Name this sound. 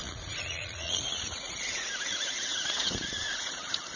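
RC truck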